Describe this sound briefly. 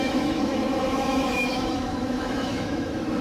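Double-stack container train of loaded well cars rolling past on the rails: a steady, continuous sound of steel wheels on track.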